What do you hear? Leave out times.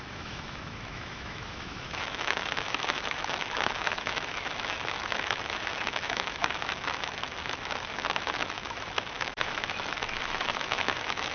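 Rain falling on a tarp shelter overhead, a dense stream of drop strikes.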